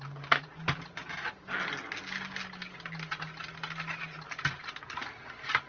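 Clicks, knocks and scraping of a plastic RC car chassis and its small can-type motor being handled, with a few sharp taps and a short stretch of rustling scrapes.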